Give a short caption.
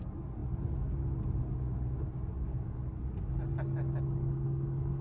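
2002 Lexus IS300's inline-six engine running.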